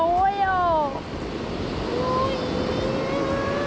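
Surf and wind on the microphone, with a person's long drawn-out vocal call. The call wavers and falls in pitch in the first second, and a second held, slowly rising note runs through the second half.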